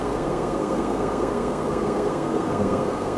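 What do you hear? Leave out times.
Steady hiss with a thin, constant high tone running through it; no distinct event stands out.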